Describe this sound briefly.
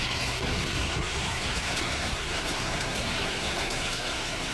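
N gauge model locomotive running around the track, its small electric motor whirring steadily with a low hum underneath.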